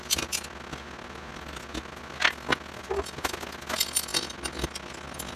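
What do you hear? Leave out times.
Thin wooden tray sides and metal corner clamps being set down and adjusted on a wooden workbench: a series of sharp knocks and clicks.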